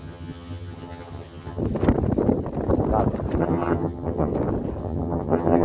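Wind buffeting the phone's microphone, starting up about one and a half seconds in and staying rough and gusty.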